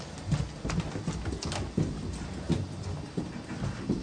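Irregular light knocks and clicks of footsteps on a hard floor, several a second, mixed with handling bumps from a handheld camera.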